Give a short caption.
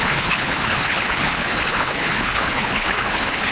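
Shallow water running steadily over a shingle beach's pebbles, with a few short sharp clicks and splashes.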